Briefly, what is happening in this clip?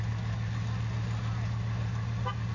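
Bugatti Veyron Grand Sport Vitesse's quad-turbocharged 8.0-litre W16 engine idling, a steady, even low hum.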